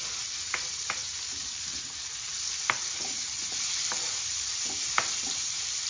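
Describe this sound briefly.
Food sizzling steadily in a hot metal wok as it is stir-fried.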